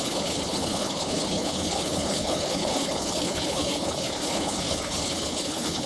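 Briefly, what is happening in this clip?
Steady heavy rain from a layered rain-and-water ambience mix.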